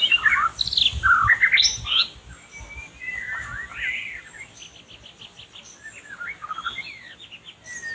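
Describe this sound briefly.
White-rumped shama (murai batu) singing.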